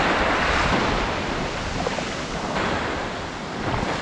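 Small waves breaking and washing up over the sand at the water's edge: a steady wash of surf that eases slightly in the middle and builds again near the end.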